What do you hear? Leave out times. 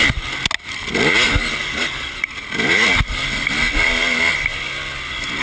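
Two-stroke enduro dirt bike engine heard from the bike itself, revving up and easing off over and over as it is ridden along a bumpy dirt track. Wind rushes over the microphone, and sharp knocks come from the bumps.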